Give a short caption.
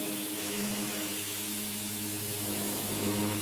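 Pressure washer running: a steady machine hum under the hiss of the water jet striking a bare car body panel, blasting off paint softened in an alkaline stripping bath.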